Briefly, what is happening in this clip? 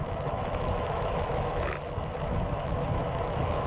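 Wind rushing over a bike-mounted action camera's microphone at road-racing speed, mixed with tyre and road noise from a road bike on wet pavement, with a few brief lulls.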